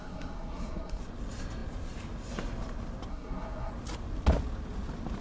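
Rustling and small knocks of a person climbing over a railing, over a low rumble, with one sharp thump about four and a half seconds in.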